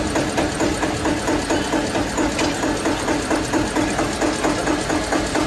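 Tractor's diesel engine idling, with an even, steady knock of about four beats a second.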